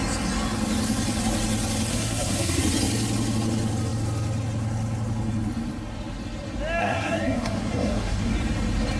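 Engines of classic cars on big rims running at low speed as they cruise past, a steady low hum, with crowd voices around. About six and a half seconds in, a voice gives a short rising-then-falling shout.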